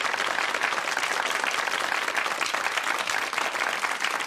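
Studio audience applauding, a steady dense patter of many hands clapping.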